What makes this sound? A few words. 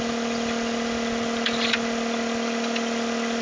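drilling rig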